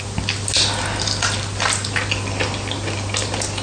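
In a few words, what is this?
eating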